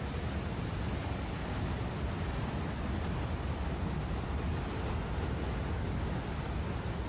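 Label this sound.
noise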